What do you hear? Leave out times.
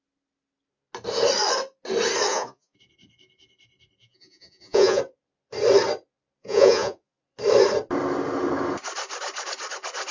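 Hand file strokes on a steel key piece clamped in a vise.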